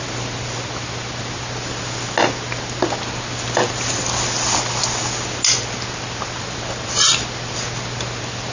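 A metal spoon clinking and scraping in a bowl: a few sharp clinks spaced about a second apart, the loudest just past halfway, then a short longer scrape.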